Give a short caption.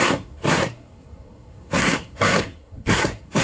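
Hand work with a tool at the EG4 6500EX inverter's lower wiring compartment.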